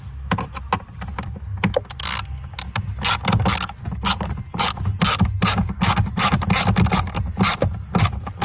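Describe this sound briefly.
Hand ratchet with a socket extension clicking in rapid runs as it undoes the screws holding the under-dash trim.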